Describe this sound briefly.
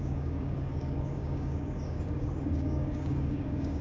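Steady low drone with a few held tones from the laker H. Lee White's two EMD diesel engines as she gets under way across the harbor.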